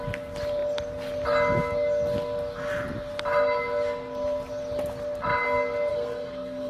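A church bell tolling slowly: three strikes about two seconds apart, each one ringing on into the next.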